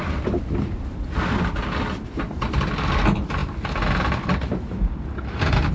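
Fishing net being hauled by hand into a boat: irregular stretches of rustling and scraping with small knocks, over a steady low rumble.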